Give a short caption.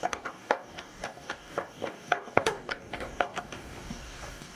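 Screwdriver and fingers working on a plastic wall-mounted socket and breaker plate.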